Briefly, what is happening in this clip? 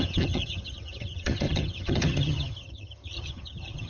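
A flock of young chicks peeping continuously, many short, quick downward-sliding chirps overlapping. Several knocks and thumps sound among them.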